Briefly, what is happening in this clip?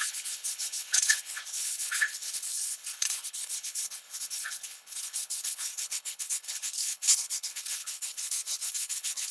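Steady hiss of paint being sprayed onto the toy's metal parts, with scattered small ticks.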